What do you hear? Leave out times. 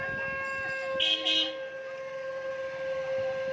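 Conch shells (shankha) blown in long, steady notes.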